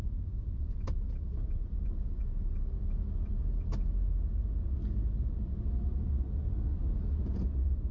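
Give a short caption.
Steady low rumble of a car driving, heard from inside the cabin.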